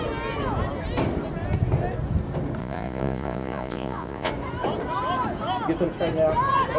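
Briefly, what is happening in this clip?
Several voices shouting and calling out during soccer play, overlapping one another.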